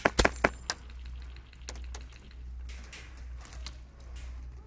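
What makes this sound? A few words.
airsoft gun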